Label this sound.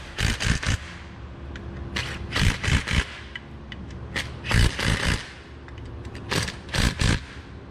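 ratchet wrench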